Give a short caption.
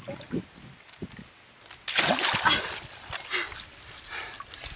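Irregular splashing and sloshing in shallow, muddy stream water as someone wades and gropes through it with their hands, coming in bouts with quieter stretches between.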